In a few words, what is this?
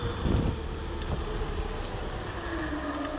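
bicycle bell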